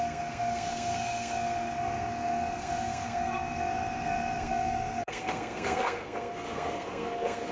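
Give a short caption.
A 205 series 1100-subseries electric train rolls slowly along a curved platform, giving a steady high-pitched squeal and light clicks over the rail joints.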